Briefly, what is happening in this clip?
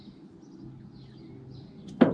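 Birds chirping throughout, with a few sharp clicks and knocks from work on the car.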